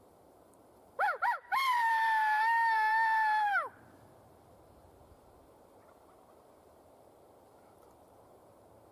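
A loud pitched call: two short swooping notes, then one long held note of about two seconds that drops away at the end.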